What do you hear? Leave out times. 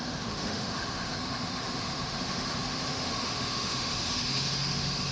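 Steady low hum of a running engine.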